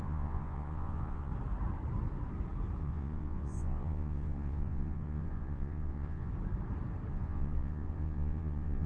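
Steady road noise inside the cabin of a 2005 Honda Accord cruising on a highway, a low, even rumble of tyres and engine with no change in pace.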